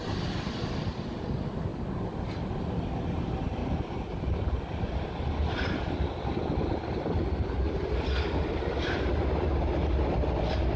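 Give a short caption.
A São Paulo Metro fleet K electric train pulling out of the platform, running louder as its cars pass, with clicks of the wheels over rail joints and a faint rising motor whine.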